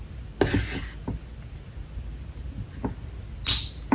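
Small handling sounds of wires being worked into a lever-type push-in wire connector: a brief rustle about half a second in and a few faint ticks, then one sharp click shortly before the end as a connector lever snaps shut.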